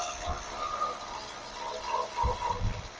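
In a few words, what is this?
power tool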